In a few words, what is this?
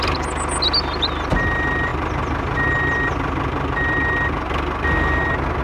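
reversing alarm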